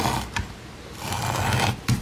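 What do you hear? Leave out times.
Hands handling a stretched canvas on a wooden table: fingers brushing and scraping over the canvas and its edges, with a few sharp knocks as it is tilted and set down.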